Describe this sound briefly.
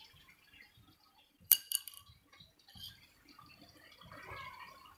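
Water being handled in a metal bucket.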